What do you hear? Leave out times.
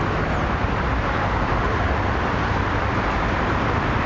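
Steady road traffic noise: a continuous, even rushing with no distinct passing vehicle or other event standing out.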